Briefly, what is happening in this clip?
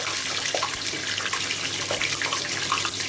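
Half a chicken frying in shallow oil in a steel pot.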